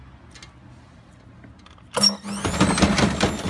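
A hotwired washing machine universal motor, run directly off the mains, starts about two seconds in with a sudden loud bang. It spins up with a whine that climbs and levels off, under a fast, loud, rattling clatter.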